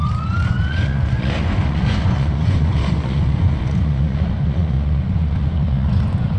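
Many Harley-Davidson V-twin motorcycle engines rumbling together. Near the start a siren sweeps up in pitch once and stops about one and a half seconds in.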